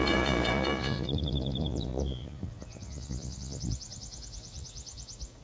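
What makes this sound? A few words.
locomotive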